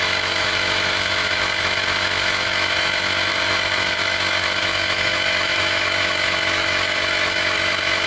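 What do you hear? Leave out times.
Cordless rechargeable electric tyre inflator (portable air compressor) running steadily and loudly as it pumps air into a car tyre.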